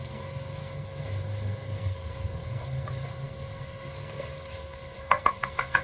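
Diced potatoes and grated carrot frying gently in oil in a nonstick wok, under a steady low hum. Near the end a wooden spatula stirs them, knocking against the pan five times in quick succession.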